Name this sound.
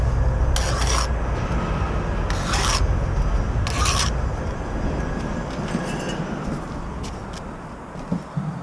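trowel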